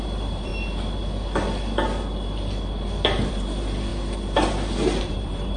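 Wooden spoon stirring leafy greens in a stainless steel frying pan, with about five soft knocks of the spoon against the pan over a faint steady hum.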